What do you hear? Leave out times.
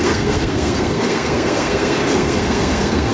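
Freight cars of a BNSF train (covered hoppers and tank cars) rolling steadily past close by, their wheels making a continuous low rumble on the rails.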